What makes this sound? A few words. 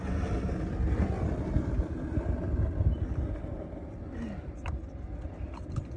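passing vehicle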